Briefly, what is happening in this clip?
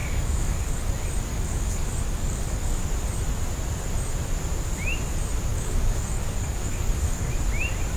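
Outdoor ambience: a steady high-pitched insect drone over a low rumble.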